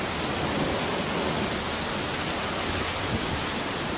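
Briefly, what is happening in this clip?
Steady rain falling, an even hiss with a faint low rumble underneath.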